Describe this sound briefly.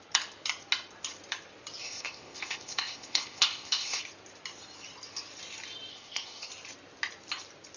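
Metal spoon stirring soaked sago pearls and curd in a stainless steel bowl, with many quick, irregular clinks and scrapes against the bowl.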